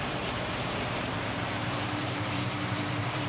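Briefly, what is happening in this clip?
A 496 cubic-inch big-block Chevrolet V8 running steadily at idle, with no revving.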